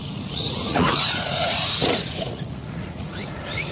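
JLB Cheetah RC buggy's brushless electric motor whining as it speeds across grass, with two sharp knocks about a second apart as it hits the ramp and lands.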